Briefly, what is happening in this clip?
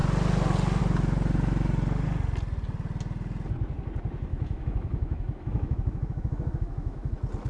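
Small motorcycle engine running as the bike rides along a rough forest track.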